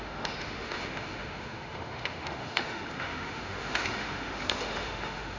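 Ice hockey play: skates scraping the ice and several sharp clacks of sticks on the puck, over a steady background noise of the rink.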